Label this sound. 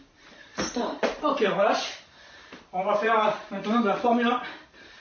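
footsteps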